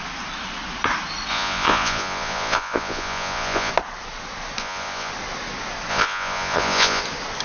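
Axe blows splitting a short log on a wooden chopping block: seven sharp, separate strikes, irregularly spaced, the last two close together. The log is being split through its centre to make a carving blank less likely to crack.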